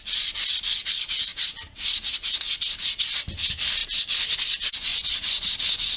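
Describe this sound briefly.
Wooden mountain banjo kit parts being hand-sanded with 220-grit sandpaper: rapid back-and-forth strokes of the paper across the wood. Quieter paper handling comes first.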